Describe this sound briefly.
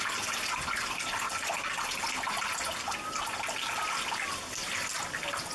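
Water trickling and dripping over the rim of a brim-full plastic tub into the tray below, displaced as a foam block is pushed under, with a steady run of small splashes and drips.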